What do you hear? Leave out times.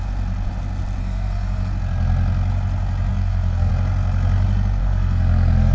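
Mahindra Arjun Novo 655 tractor's diesel engine running steadily while it works a mounted reversible mouldboard plough.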